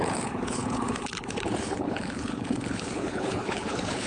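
A boat's motor running steadily, with one sharp click nearly three seconds in.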